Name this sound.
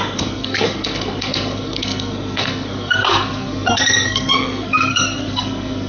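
monkey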